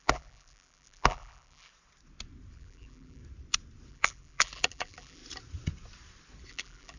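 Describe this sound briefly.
Firewood being chopped.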